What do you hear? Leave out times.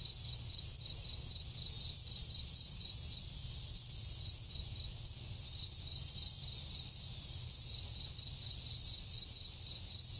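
Crickets chirping in a steady, regular pulsing chorus, over a faint low rumble.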